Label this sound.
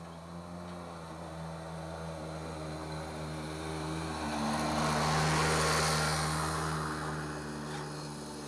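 dirt bike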